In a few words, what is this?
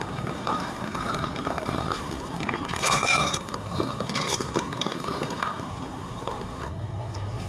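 food preparation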